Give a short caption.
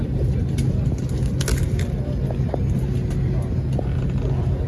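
Airliner cabin noise: a steady low rumble.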